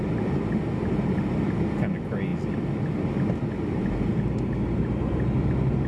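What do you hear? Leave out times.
Car interior noise, engine idling at a stop.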